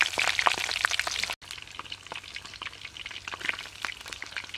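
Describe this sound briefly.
Hot oil sizzling and crackling around a whole plucked bird deep-frying in a clay pot.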